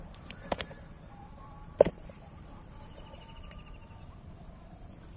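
A few short, sharp knocks over a faint outdoor background, the loudest about two seconds in, with a faint rapid trill of short repeated notes a little past halfway.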